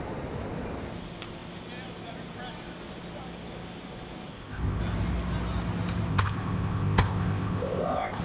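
Steady city street traffic noise, then a skateboard trick on a ledge with two sharp clacks of the board about a second apart, followed by people starting to shout and cheer.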